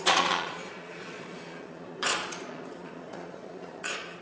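Tailor's scissors snipping through blouse fabric to trim off excess cloth: three separate cuts about two seconds apart, the first the loudest.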